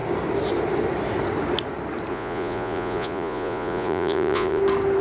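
A person eating with her hand from a steel plate: chewing, and fingers squishing rice and curry against the plate, with a few sharp little clicks over a steady hiss. A faint steady hum comes in about three and a half seconds in.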